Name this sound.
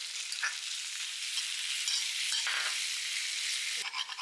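frying pan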